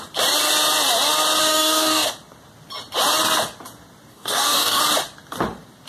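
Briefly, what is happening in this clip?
Power drill driving a self-drilling screw into a bamboo slat, the motor whining in about five short runs with pauses between, its pitch sagging briefly as the screw bites.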